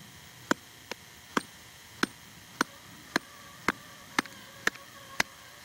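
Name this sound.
clicks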